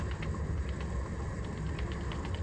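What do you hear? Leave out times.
A spoon digging into a paper packet of ground cinnamon, with small crinkling and scraping ticks from the paper, over a steady low rumble.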